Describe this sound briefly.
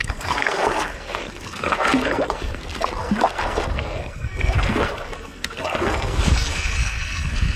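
Water sloshing and gurgling against a float tube as it moves across the water, with a low wind rumble on the microphone.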